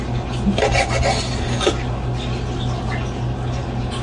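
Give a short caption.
Knife slicing through raw striped bass fillets on a bamboo cutting board: faint cutting sounds with a handful of soft knocks as the blade meets the board.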